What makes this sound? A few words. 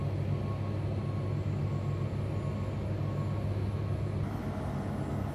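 engine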